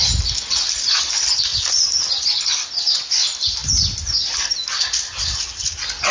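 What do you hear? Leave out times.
Huskies and a pointer-type dog vocalizing while they play-fight: low rumbling sounds.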